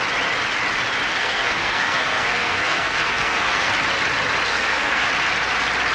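Banquet audience applauding steadily, a sustained round of clapping with no let-up.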